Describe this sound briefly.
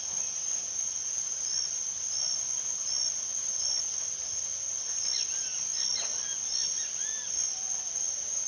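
Steady high-pitched chirring of insects in grass.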